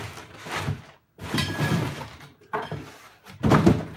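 Rummaging through a cardboard box for assembly parts: several irregular bursts of cardboard and packing scraping and rustling, with a louder knock near the end.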